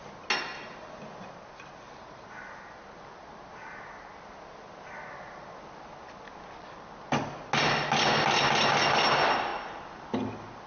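A pointed steel marking tool knocking against a square pine workpiece: one sharp tap about half a second in, then a loud quick run of sharp taps with a scraping rasp at about five a second for some two seconds, and one last knock near the end.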